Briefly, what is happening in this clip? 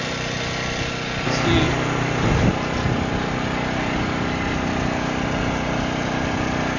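A small engine running steadily.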